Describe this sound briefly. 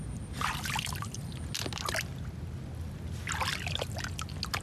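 Hands digging in mud under shallow river water for clams.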